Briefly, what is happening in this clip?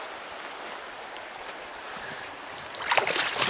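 River water splashing and rushing, in uneven bursts.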